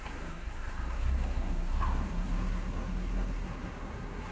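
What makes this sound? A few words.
truck engine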